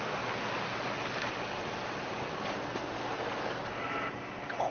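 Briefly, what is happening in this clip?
Steady outdoor road traffic noise, a wash of passing cars.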